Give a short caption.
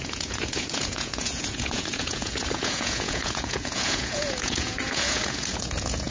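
Dry grass burning, crackling with many sharp, irregular snaps and pops.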